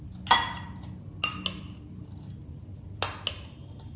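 A spoon clinking against a bowl while grated coconut is spooned out: five sharp, ringing clinks, the loudest about half a second in, then two quick pairs.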